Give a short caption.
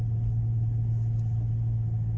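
A car driving, heard from inside the cabin: a steady low drone of engine and road noise that does not change.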